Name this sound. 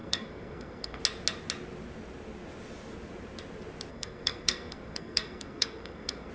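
hammer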